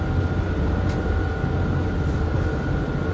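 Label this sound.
boat interior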